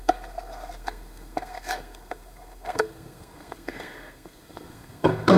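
A few faint, light clicks and taps from a plastic mixing cup and tools being handled while liquid silicone is poured into a silicone flat mould.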